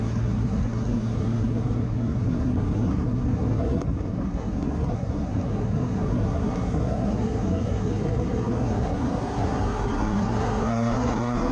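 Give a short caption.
Kit car's engine and exhaust, heard from a camera at the rear beside the rear tyre.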